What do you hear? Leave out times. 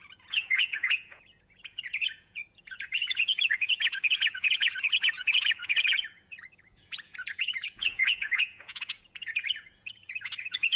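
Bulbul singing.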